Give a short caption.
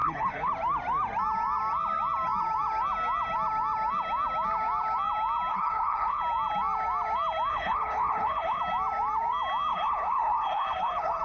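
Several emergency-vehicle sirens sounding together: a fast warbling yelp, a slow rising-and-falling wail, a steady tone and a pulsing tone.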